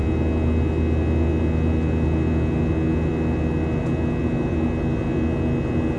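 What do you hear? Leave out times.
Cabin noise of a Boeing 737-800 in flight, heard from a window seat beside the wing: the CFM56-7B turbofans' steady drone with several constant hums over a low rumble.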